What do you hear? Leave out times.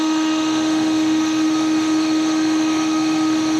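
Cleereman Lumber Pro thin-kerf band mill running and sawing through a log: a steady mechanical whine over a constant hum.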